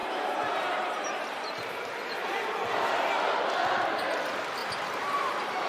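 Basketball arena crowd noise, a steady murmur of many voices, with the thud of a basketball being dribbled on the hardwood court about once a second.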